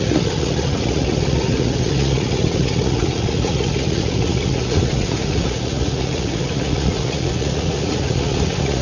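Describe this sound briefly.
Class 25 diesel locomotive D7612's Sulzer six-cylinder engine working steadily under power, heard from the train it is hauling, with the running noise of the train underneath.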